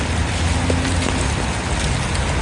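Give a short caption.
Steady rain falling on trees and a leaf-covered path, with scattered sharp raindrop ticks and a low steady rumble underneath.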